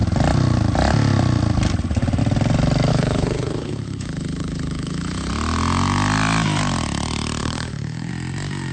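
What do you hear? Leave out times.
Kawasaki KLX 110 pit bike's small single-cylinder four-stroke engine being ridden round a dirt track, its revs rising and falling again and again.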